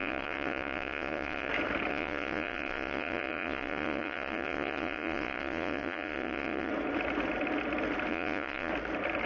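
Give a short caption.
Mountain bike rolling fast down a gravel forest road.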